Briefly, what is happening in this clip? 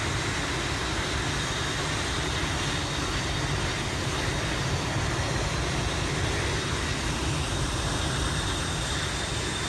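Twin-engine F/A-18 Hornet jets taxiing close by, their turbofan engines making a loud, steady roar with a high whine above it.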